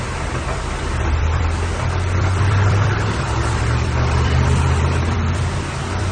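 A deep, low rumble that swells about half a second in and eases off near the end, over a steady low hum.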